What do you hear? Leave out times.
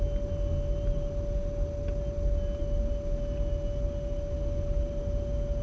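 Low, steady rumble of a car on the move, with a constant single-pitched whine running throughout.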